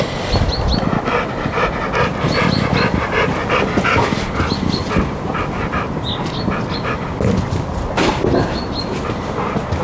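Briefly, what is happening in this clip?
Rottweiler panting with its tongue out.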